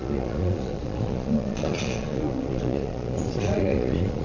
The 38th Floor of the Mandarin Oriental Hotel, Chome Nihonbashimuromachi, Chūō-ku, Tōkyō-to - Listening in the Oriental Lounge, 38 floors above street level
Below the lounge where this was recorded, there was a pianist playing live and a water feature. You can hear the sounds of the piano drifting up to where we sat; the view across the city from so high was so amazing I decided to just sit and look and listen (and record). The cooking sounds are coming from the Molecular Tapas Bar where micro-gastronomic treats are served each night to small groups of just 8 people at a time. You can also hear other people talking, drinks being served, and something of the high-glass/plush-lined interior of this insanely opulent place.
Chūō-ku, Tōkyō-to, Japan, 14 February 2017, 20:40